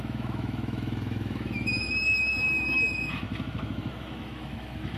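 A vehicle engine running close by, a steady low rumble with a fast even pulse. About two seconds in, a high steady tone sounds for about a second and a half.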